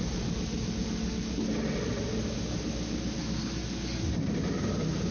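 A low, steady rumble with a soft swell about four seconds in.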